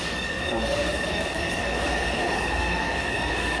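Steady low rumble of an underground metro platform, with a thin steady high whine over it.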